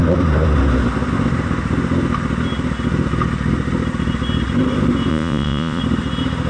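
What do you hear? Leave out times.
Suzuki GSX-S1000's inline-four engine running loud at a steady pitch.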